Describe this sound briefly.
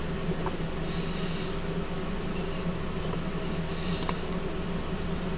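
Hand crushing reformed gym chalk discs: scattered dry crunches and crumbles.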